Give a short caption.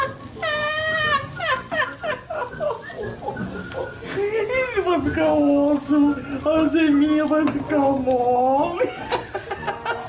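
A man's drawn-out, playful vocal exclamations and hums with no clear words, wavering up and down in pitch.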